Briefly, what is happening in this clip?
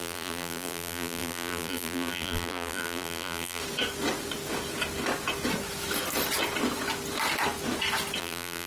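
Close-miked chewing of crunchy gingerbread with icing: irregular crisp crunches and small mouth clicks, uneven in loudness.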